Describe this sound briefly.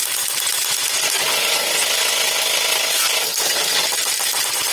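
Power hammer pounding a red-hot flat steel bar with rapid, evenly spaced blows, drawing the bar out longer and thinner.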